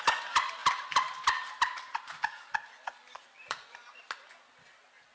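A man laughing hard into a stage microphone, a high-pitched run of regular pulses, about three a second, that slows and fades out by about four seconds in.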